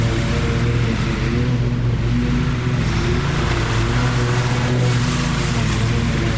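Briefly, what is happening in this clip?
Lawn mower engine running steadily.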